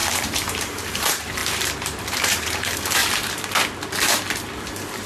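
Plastic biscuit-packet wrappers crinkling as they are handled, a string of irregular sharp crackles.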